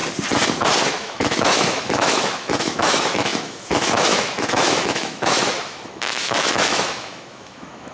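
A 190-shot consumer firework barrage cake firing its last shots in rapid succession, about two or three sharp shots a second, each with its burst overhead. The firing stops about seven seconds in and the sound dies away.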